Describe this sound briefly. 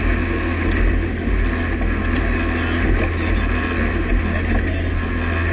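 Motorboat's engine running steadily under way, with the rush of water from its wake and wind rumbling on the microphone.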